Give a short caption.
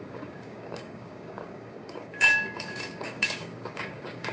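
A golden retriever eating cereal from a bowl.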